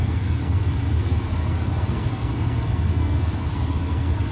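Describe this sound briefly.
Departing passenger train hauled by a diesel-electric locomotive, a steady low rumble of the engine and wheels on the rails as it pulls away.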